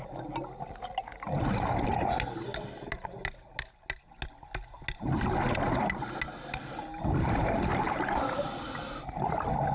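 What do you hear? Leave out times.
A diver breathing underwater.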